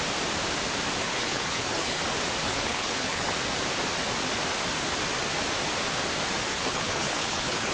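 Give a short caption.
Steady, even hiss with no other sound: the self-noise of a model rocket's onboard camera lying in the ground after the rocket crashed.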